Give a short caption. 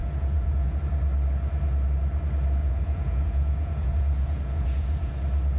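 Diesel freight locomotives running as they creep forward with a train.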